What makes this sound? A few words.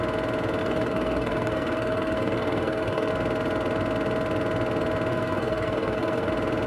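hum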